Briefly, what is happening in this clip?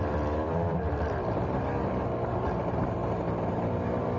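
Off-road motorcycle engines running, the dirt bike carrying the camera and a 50cc Vespa scooter just ahead.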